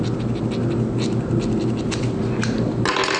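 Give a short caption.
Scissors snipping through long curly wig hair: a run of small, sharp clicks with the scrape of hair.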